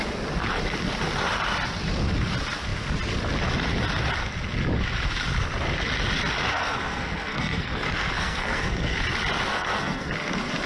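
Skis hissing and scraping over packed groomed snow during a downhill run, the scrape swelling every second or two, with wind buffeting the microphone.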